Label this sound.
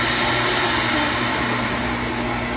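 envelope feeder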